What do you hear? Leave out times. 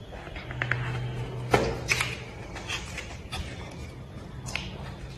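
Cardboard phone packaging being handled: paper flaps rustling and the white inner box scraping against its printed cardboard sleeve as it slides out, in scattered faint rustles and scrapes.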